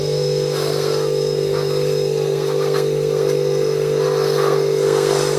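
Steady low electrical hum, with a few faint scratching strokes as a hand draws an arrow on the writing surface.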